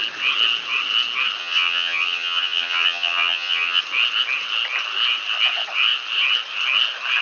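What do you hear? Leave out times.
Frogs croaking: a dense chorus of rapid, high calls repeating without a break.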